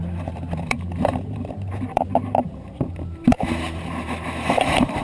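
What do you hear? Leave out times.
Plastic sheeting crackling and rustling as it is handled, with a series of sharp knocks and bumps.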